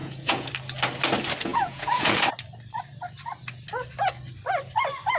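Rustling and clicking, like a plastic packet being handled, then from about halfway through a quick run of short, high, squeaky animal calls, several a second, each rising and falling in pitch.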